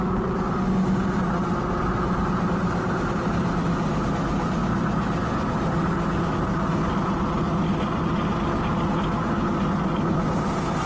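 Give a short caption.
Chase vehicle's engine and tyres running steadily on a wet highway, heard from inside the cabin as a constant low drone and road rumble.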